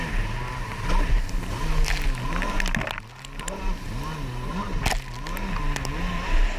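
Stand-up racing jet ski engine revving up and down again and again as the rider works the throttle through the chop, over a hiss of spray and wind. Sharp slaps of the hull and spray hit several times, and the sound briefly goes dull about three seconds in.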